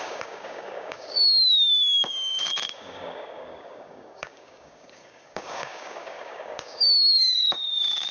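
Consumer firework cake (a multi-shot "magazine cake") firing: a string of sharp bangs as shots launch and burst. Twice a shrill whistle slides down in pitch and then holds for about a second and a half over a loud rushing hiss.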